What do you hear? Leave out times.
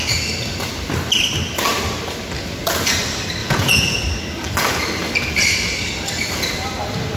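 Badminton rally: racket strings striking a shuttlecock with sharp cracks at irregular intervals, echoing in a large hall, with voices around the court.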